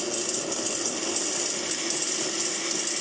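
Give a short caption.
Countertop blender with a glass jar running steadily, puréeing tomatoes, pasilla chile, garlic and onion into a liquid sauce.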